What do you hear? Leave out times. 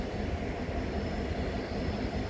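CN freight train of double-stack container cars rolling by at a distance: a steady low rumble of wheels on rail.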